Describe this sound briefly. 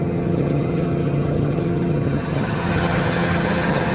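Small motor scooter engine running at a steady cruising speed, a constant drone that does not rise or fall.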